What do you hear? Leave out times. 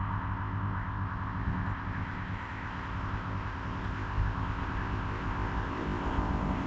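Steady road traffic from a busy main road: a continuous rush of passing cars and tyres.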